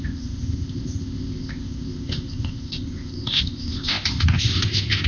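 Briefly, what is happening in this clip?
Outdoor ambience.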